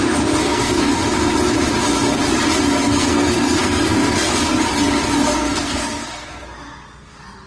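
Kohler Kingston wall-hung toilet flushing through its flushometer valve: a steady rush of water in the bowl that fades away about six seconds in as the flush ends.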